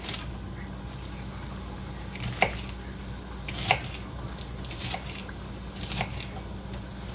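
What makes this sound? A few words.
kitchen utensils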